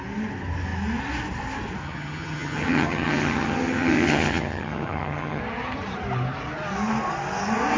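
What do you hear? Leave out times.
Drift car engines revving up and down again and again, with tyres squealing and skidding.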